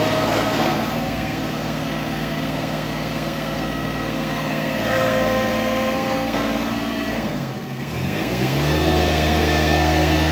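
John Deere 2320 compact tractor's three-cylinder diesel engine running while its front loader is worked. About three-quarters of the way through, the engine note dips and then climbs back, running louder and steadier near the end.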